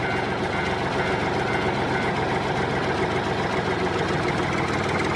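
Heavy diesel engine of a JCB wheel loader running steadily.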